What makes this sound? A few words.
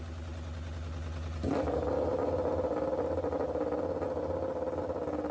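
motorcycle engine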